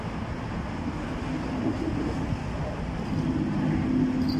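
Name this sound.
road traffic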